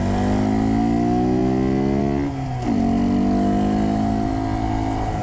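Honda Grom's small single-cylinder four-stroke engine accelerating, its pitch rising until an upshift a little under two and a half seconds in, then rising again and levelling off at a steady cruise, over wind rush.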